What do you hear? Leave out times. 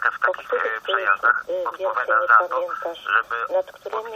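Only speech: a voice talking continuously in short phrases, with no other sound.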